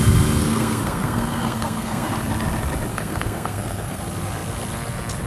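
Electric RC model plane's E-flite 40 motor spinning a 13x10 propeller, a steady whirring hum with a high hiss, fading as the plane taxis away.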